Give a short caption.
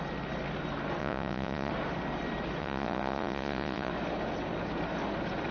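Mil Mi-17 helicopter running on the ground, its twin turboshaft engines and rotor making a steady, loud noise.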